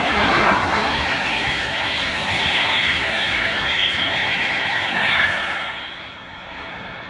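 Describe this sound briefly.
A passenger train passing through a station at speed.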